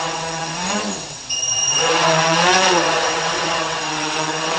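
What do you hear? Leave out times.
Quadcopter's four brushless motors (MS2208) and 8-inch props running in hover with the battery running low.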